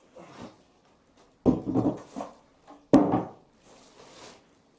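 Polystyrene packing and plastic wrapping handled while unpacking a monitor: two sudden knocks, each followed by scraping, about one and a half and three seconds in, then a plastic bag rustling.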